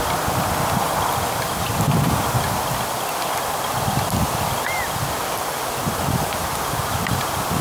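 Outdoor ambience: a steady hiss with irregular low thumps, one short high chirp about four and a half seconds in and a sharp click near the end.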